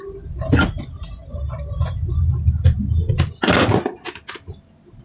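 Hands handling a drill's plastic trigger switch and its wires: a few sharp clicks and knocks, the loudest about three and a half seconds in, over a faint low rumble.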